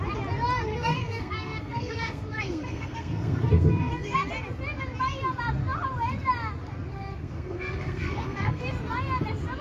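A group of children's voices calling out together at once, many high-pitched voices overlapping.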